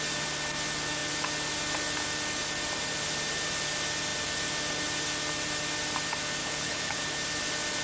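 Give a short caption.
Steady electrical hum under an even hiss.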